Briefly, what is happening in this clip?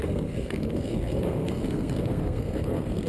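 Wind buffeting the camera's microphone while a mountain bike descends a dirt trail at speed, with a steady low rumble from the tyres on the track and scattered short rattles and clicks from the bike.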